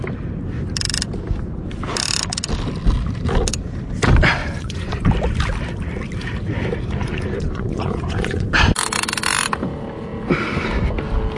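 Conventional fishing reel being cranked, its ratchet clicking as a fish is reeled in, over a low rumble, with several short bursts of hiss.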